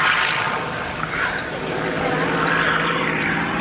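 Single-engine propeller warbird's piston engine droning steadily overhead during an aerobatic display.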